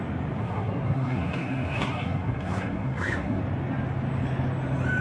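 VB25 electric CNC tube bender's servo drives running as it bends a tube into a coil: a steady low hum with several short rising whines, and the hum stops near the end.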